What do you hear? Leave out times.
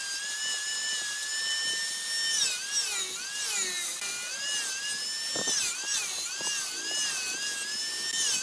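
Angle grinder running at high speed against wood, a high-pitched whine that repeatedly dips and recovers in pitch as the disc bites and is eased off.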